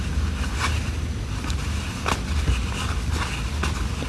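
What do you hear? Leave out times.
Trading cards flipped one by one off a hand-held stack: faint, irregular clicks and slides of card stock.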